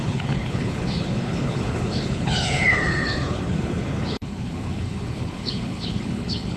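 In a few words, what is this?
cat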